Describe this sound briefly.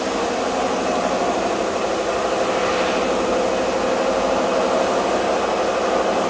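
Electric motor and screw drive of a screw cold press running, a steady mechanical hum with several held tones.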